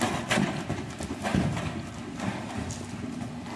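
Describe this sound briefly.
Hoofbeats of a Welsh Cob moving loose at a trot and canter on an indoor arena's sand footing, in an uneven run of strikes. A steady low hum lies underneath.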